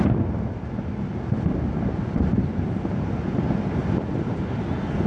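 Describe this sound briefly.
Distant aerial fireworks shells bursting: a continuous low rumble of booms.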